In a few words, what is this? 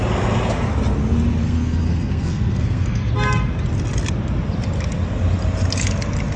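car horn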